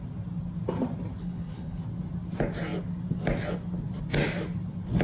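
A chef's knife slicing through yellow squash and knocking on a plastic cutting board: five separate strokes about a second apart, the fourth the loudest, over a steady low hum.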